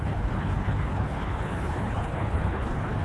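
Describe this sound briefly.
City street traffic heard from a moving bicycle: a steady low rumble of passing cars, with wind on the microphone.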